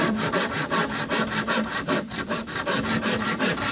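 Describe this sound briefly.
Bamboo being cut with a hand saw: a long spell of continuous sawing.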